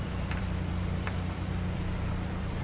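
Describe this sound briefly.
Boat diesel engine running steadily, a low even drone with a deep hum.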